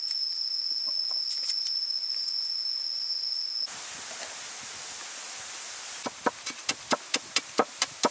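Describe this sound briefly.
Pestle pounding chilies and garlic in a mortar to make chili sauce: sharp knocks in runs of a few.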